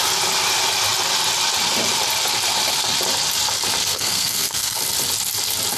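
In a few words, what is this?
deep frying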